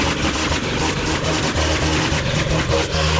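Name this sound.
string trimmer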